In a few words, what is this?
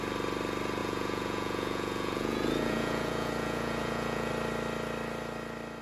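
engine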